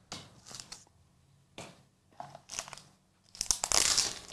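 Trading cards in clear plastic sleeves and holders rustling as they are lifted out of a box and handled: a few soft scuffs, then a denser crinkling of plastic near the end, the loudest part.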